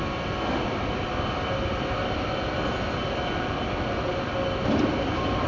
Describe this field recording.
what you can hear early morning, from the window of the guest room of the Brno art house.